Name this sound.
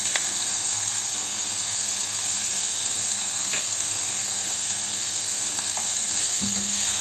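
frying food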